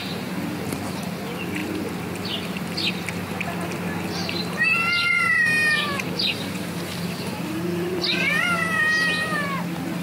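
A cat meows twice, each a long drawn-out meow, about four and a half seconds in and again near the end. Faint bird chirps are heard throughout.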